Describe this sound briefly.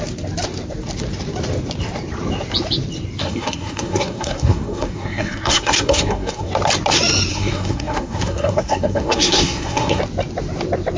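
Helmeted guineafowl pecking seed from a plastic feeder, giving irregular taps and clicks.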